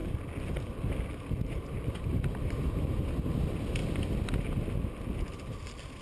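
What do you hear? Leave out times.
Mountain bike riding down a dirt singletrack: wind buffeting the camera microphone over the rumble of the tyres on the trail, with scattered clicks and rattles from the bike.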